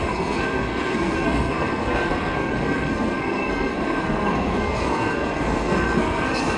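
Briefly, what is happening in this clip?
Freight train cars rolling past at a railroad crossing: a steady loud rumble and rattle of wheels on rail, with a continuous high-pitched tone over it and a few faint clanks.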